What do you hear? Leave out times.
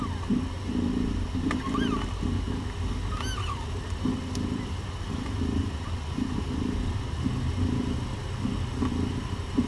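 Mother cat purring steadily while nursing her kittens.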